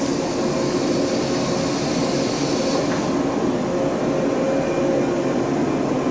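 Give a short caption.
A JR 485-series electric train creeps into a station platform and stops.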